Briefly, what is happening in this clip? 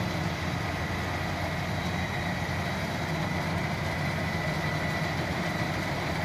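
Tracked rice combine harvester running steadily as it works through the rice: a constant engine drone with a thin steady high whine over it.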